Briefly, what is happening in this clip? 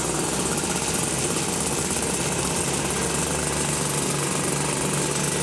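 A 1963 Pengor Penguin amphibious ATV's engine running steadily as the machine moves off under its own power.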